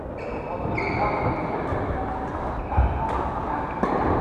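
Badminton being played in a large, echoing hall: sharp racket hits on shuttlecocks and short squeaks of shoes on the wooden court floor, with players' voices in the background.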